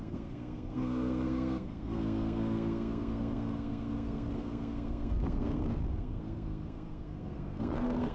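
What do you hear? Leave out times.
Kawasaki KLX 150 single-cylinder four-stroke engine, tuned without a bore-up and fitted with an aftermarket exhaust, pulling hard under acceleration. Its pitch climbs and drops back at each gear change.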